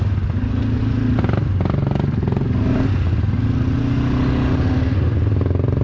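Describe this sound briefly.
Four-wheeler (ATV) engine running and revving as it is ridden off-road, its pitch rising and falling with the throttle.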